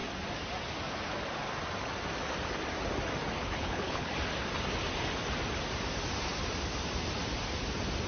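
Ocean surf breaking and foaming over coastal rocks: a steady rushing of water that grows slightly louder about two and a half seconds in.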